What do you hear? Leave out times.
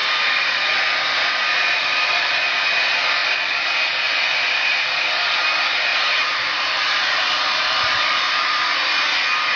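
Handheld hair dryer blowing steadily, an even rush of air with a faint steady whine.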